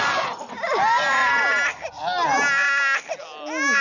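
An infant crying: a string of high, wavering cries, each about a second long, with short breaks for breath.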